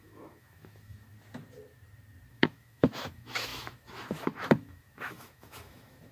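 Handling noise from the recording phone: a few sharp knocks and bursts of rubbing and rustling as the phone is moved and covered.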